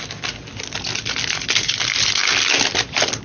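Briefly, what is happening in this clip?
Foil wrappers of Topps Cosmic Chrome baseball card packs being torn open and crinkled by hand.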